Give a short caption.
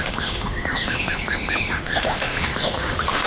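Mallard ducks quacking in several bouts.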